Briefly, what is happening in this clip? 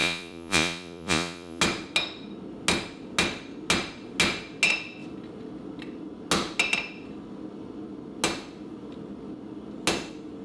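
Hammer blows on a hot stainless steel bar laid over a hardy tool on the anvil, forging bone-shaped segments into a spoon handle.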